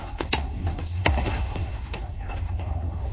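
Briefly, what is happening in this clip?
A knife scraping the scales off a rohu fish, in irregular sharp clicks and scrapes, over a steady low rumble.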